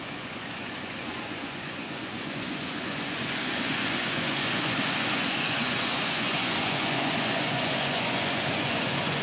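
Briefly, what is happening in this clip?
KAI diesel-electric locomotive hauling a container freight train, approaching and passing at speed.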